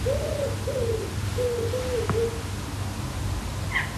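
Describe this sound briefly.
A dove cooing.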